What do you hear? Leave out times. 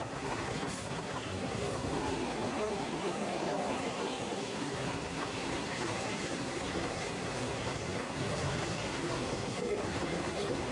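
Freight cars of a long CN freight train rolling past, a steady rumble and rattle of steel wheels on rail with faint high-pitched wheel squeal.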